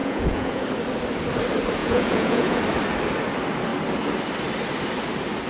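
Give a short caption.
EN57 electric multiple unit passing close by: a loud rumble of wheels on rail that builds.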